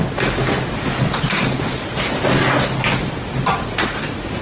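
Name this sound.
playing cards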